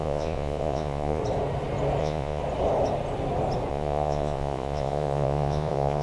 A picnic table in Pendergrast Park. The soundscape here is a mix of heavy traffic sounds and bird calls. Other sounds can be heard throughout, such as the wind rustling dead leaves on a tree behind the recorder to the right. The traffic here is more prominent than it is in the woods.
[Tascam Dr-100 Mkiii & Primo EM-272 omni mics]
Georgia, United States, 23 January